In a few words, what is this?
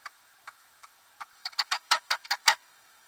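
scanner buttons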